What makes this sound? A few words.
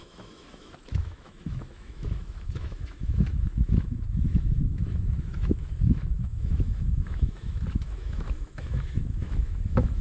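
footsteps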